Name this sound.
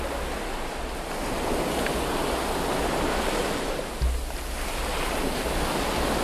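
water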